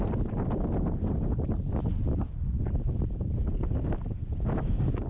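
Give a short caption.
Wind rumbling on a body-worn action camera's microphone over the walker's footsteps for most of the stretch.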